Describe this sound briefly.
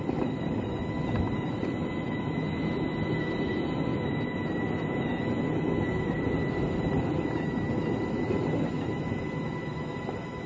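Small motorized rail vehicle pushing a homemade snowplow through wet snow along the track.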